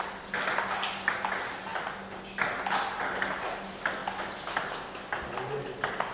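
Table tennis rally: the ball clicking sharply off the paddles and the table in a steady run of short ticks, two or three a second.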